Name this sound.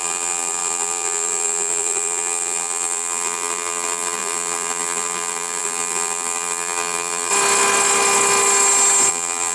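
CNC router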